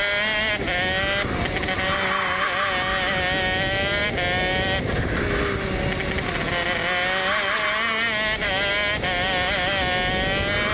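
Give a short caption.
Modena Engines 125 cc two-stroke KZ shifter kart engine at racing speed.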